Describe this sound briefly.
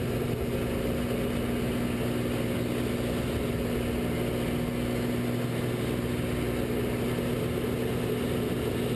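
Extra 300 aerobatic plane's Lycoming six-cylinder engine and propeller droning steadily, heard from inside the cockpit during aerobatic manoeuvres.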